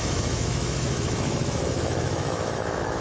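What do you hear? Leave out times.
Ka-52 attack helicopter with coaxial rotors making a low pass: loud, rapidly pulsing rotor noise with turbine noise underneath, sweeping in pitch as it goes by.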